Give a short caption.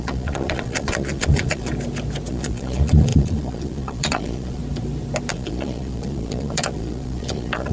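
Screwdriver turning the cover screws of a Teleflex MBU fuel regulator: faint, irregular metal clicks and ticks as the tip works in the screw heads, with a couple of heavier knocks from handling the regulator, over a faint steady hum.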